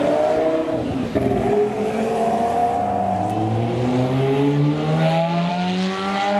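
Italian sports car accelerating hard past, its engine note rising steadily. A short break about one and a half seconds in and another near the end mark gear changes.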